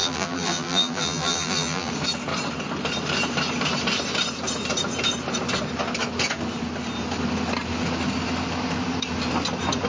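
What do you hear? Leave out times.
Crawler excavator's diesel engine running steadily and loudly, with a fast, even rattle.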